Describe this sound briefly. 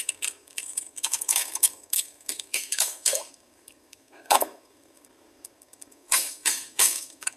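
Irregular sharp snaps and crackles, about a dozen scattered through the stretch, some in quick clusters and others single, with near-silent gaps between them.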